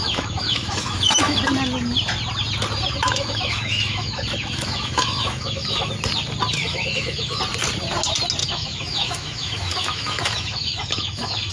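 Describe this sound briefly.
Many small birds chirping rapidly and without a break: a steady stream of short, high, falling chirps. A few sharp clicks stand out.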